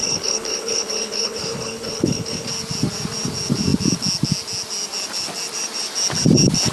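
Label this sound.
honeybee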